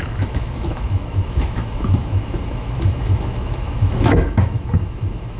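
Kittens scampering and climbing on a carpeted floor and a sisal scratching post, making soft, irregular bumps and scuffles, with one louder thump about four seconds in.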